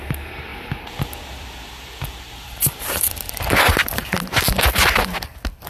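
Beading supplies being handled on a tabletop: a few light clicks, then from about halfway through a louder stretch of crinkly plastic rustling with sharp clicks of beads.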